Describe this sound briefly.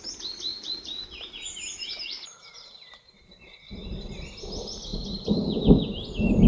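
Distant thunder rumbling in low, rolling swells.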